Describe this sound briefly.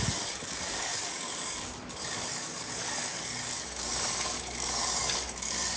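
Manual chain hoist being hand-pulled to lift a heavy wood blank, its chain rattling and its ratchet clicking steadily.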